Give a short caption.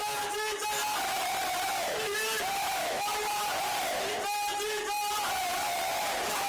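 A group of men chanting together in unison at full voice, in short held phrases.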